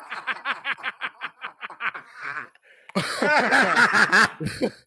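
Men laughing: about two seconds of quick, rhythmic laughter pulses, then, after a brief pause, a louder burst of laughter.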